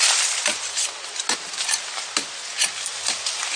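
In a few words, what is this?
digging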